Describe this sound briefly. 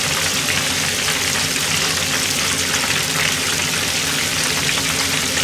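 Breaded food deep-frying in hot oil: a steady, dense sizzle and crackle, with a steady low hum underneath.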